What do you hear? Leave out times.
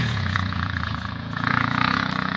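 ATV engine running steadily.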